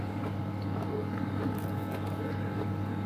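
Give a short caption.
A steady mechanical hum made of several steady tones, from a kitchen appliance. Over it come scattered small clicks and smacks of eating fish and rice by hand and chewing.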